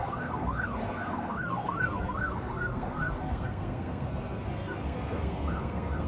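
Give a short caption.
An emergency vehicle siren sounding over the town.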